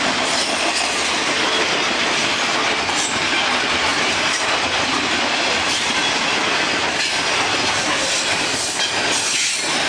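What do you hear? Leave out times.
Double-stack container train's well cars rolling past: a steady rumble of steel wheels on rail with occasional sharp clicks as wheels cross joints.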